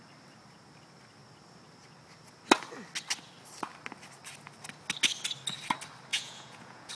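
Tennis point on a hard court: a sharp, loud racket-on-ball hit a little under two and a half seconds in, then a run of ball hits and bounces with shoe scuffs and squeaks on the court surface.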